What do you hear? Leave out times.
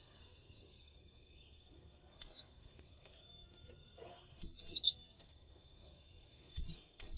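A caged white-eye (pleci) calling.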